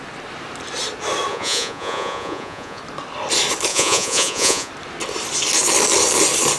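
Ramen noodles from a pot of army base stew being slurped up and chewed: soft chewing at first, then two long, loud slurps, about three and a half and five and a half seconds in.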